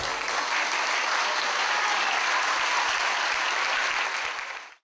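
A roomful of people applauding, many hands clapping together; the applause fades quickly and cuts off about five seconds in.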